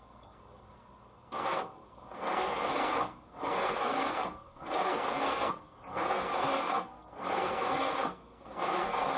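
Willys L134 four-cylinder engine being turned over by its starter with the spark plugs out for a compression test on cylinder 1. It starts about one and a half seconds in with a short burst, then goes in about six even pulses a little over a second apart.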